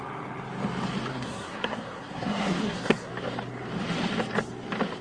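Sewer inspection camera's push cable being pulled back through a clay sewer line, with a few sharp clicks over a steady low hum.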